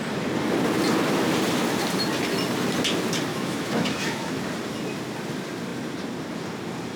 Soundscapes > Urban
Moderate wind with strong gusts ambience recording of a suburban backyard at mid afternoon. Sounds ow srubs on metal and wooden fences, creaking branches, dogs barking birds singing leaves rustling and wind chimes chiming.